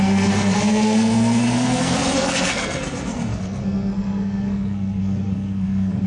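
Nissan 350Z's 3.5-litre V6 accelerating, heard from inside the cabin: the engine note climbs for about two and a half seconds, falls back just after two and a half seconds in, then holds steady as the car cruises.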